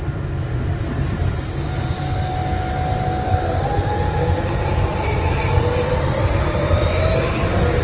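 Hamburg U-Bahn DT4 metro car heard from inside as it pulls away, with a steady low rumble from the running gear throughout. From about two seconds in, the electric traction drive's whine rises slowly in pitch as the train gathers speed.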